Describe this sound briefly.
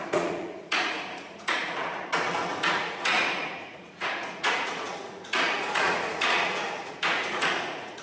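A long wooden staff repeatedly striking the wooden pole arms of a Wing Chun dragon pole dummy.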